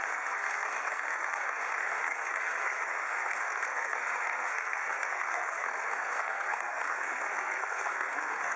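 A large audience applauding steadily, many people clapping at once.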